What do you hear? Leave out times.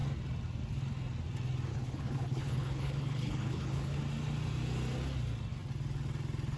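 Motorcycle engine of a tricycle running steadily under way.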